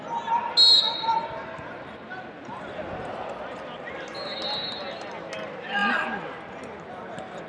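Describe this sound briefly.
Wrestling-hall ambience: scattered background voices echoing in a large hall, and dull knocks and slaps from wrestlers on the mats.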